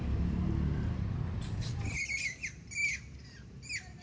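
A low rumble of wind and handling noise that drops away about two seconds in. Then comes a run of short, high-pitched squeaks or chirps, each falling in pitch, about two a second.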